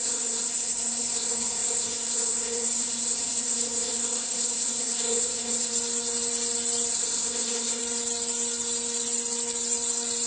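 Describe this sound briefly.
CNC stone router spindle running at steady speed, its bit cutting a groove in a water-cooled granite slab: a steady whine over a bright hiss, unchanging throughout.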